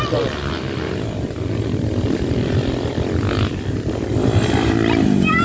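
Dirt bike engines running out on the track, a steady drone, with one engine rising and falling in pitch about four and a half seconds in.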